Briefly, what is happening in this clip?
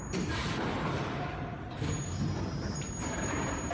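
Automatic screen printing machine running: a steady low hum.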